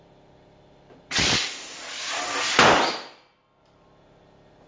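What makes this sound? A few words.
compressed air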